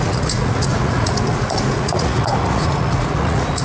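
Dough being pressed flat and rolled out with a wooden rolling pin on a wooden board, with a handful of sharp, light clicks and knocks scattered through it, over a steady low hum.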